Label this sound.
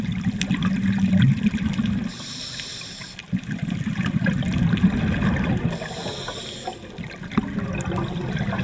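scuba regulator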